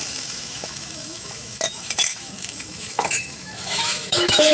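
Curry sizzling in a metal kadhai as a spice-and-water mixture is poured into the hot oil, then a metal spoon knocks against the pan a few times while stirring, the loudest knocks near the end.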